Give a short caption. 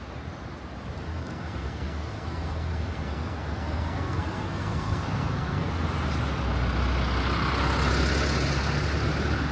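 Road traffic passing close by at a city street junction: engines running low and steady.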